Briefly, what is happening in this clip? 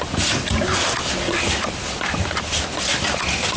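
Irregular light knocks and bumps of a small child shifting about on the wooden floor of a cabinet.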